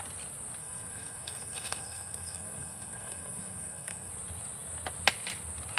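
Steady high-pitched drone of insects, with scattered light clicks and snaps of ripe robusta coffee cherries being picked by hand among the leaves; two sharper clicks near the end are the loudest sounds.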